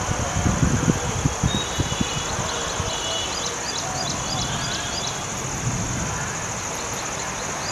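Crickets trilling steadily in a high pulsing chorus, with short repeated high chirps over it and uneven low thumps and rumbles.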